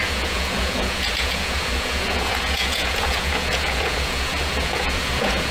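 Low, steady hum with a few faint, scattered clicks.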